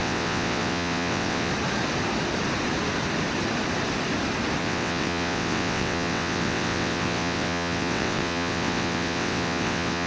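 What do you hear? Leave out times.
Brooks Falls, a river waterfall, pouring and rushing in a steady, unbroken roar of white water.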